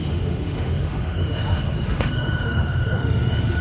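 A steady low rumble with a thin, steady high whine held over it, and a faint click about two seconds in.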